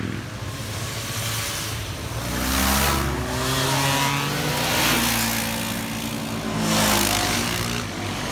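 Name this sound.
motorcycle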